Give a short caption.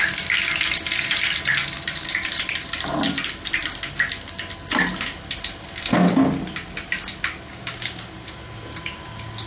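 Breaded chicken piece deep-frying in hot oil in a wok.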